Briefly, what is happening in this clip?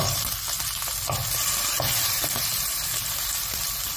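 Halved sausages sizzling steadily in a non-stick frying pan, with a few light knocks of a wooden spatula as they are turned.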